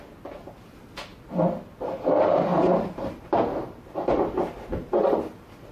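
Stiletto heels knocking on a wooden floor in a few irregular taps as the wearer shifts her feet, with rustling in between.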